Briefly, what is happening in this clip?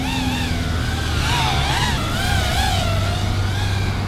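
ViFly R130 racing quadcopter in flight, its brushless motors whining at a pitch that swoops up and down with the throttle, over a steady low hum.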